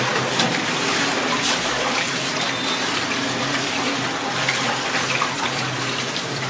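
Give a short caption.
A hand swishing and stirring water and beaten eggs in a large aluminium pot, a steady sloshing of liquid as parotta dough liquid is mixed.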